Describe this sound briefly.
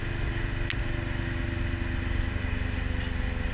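Plastic toy lightsaber blades clacking together.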